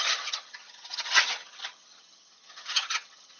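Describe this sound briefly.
Hot, freshly air-fried chicken pieces sizzling in a parchment-lined air fryer basket while metal tongs lift them out, with tong clicks and paper rustling.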